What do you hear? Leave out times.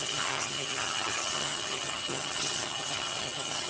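Handheld shower sprayer running steadily, spraying water onto the dogs' wet coats and into the bathtub.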